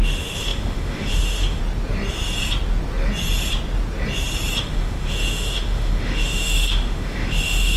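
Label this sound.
breathing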